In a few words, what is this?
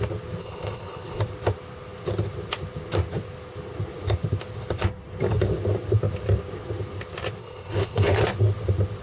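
plastic parts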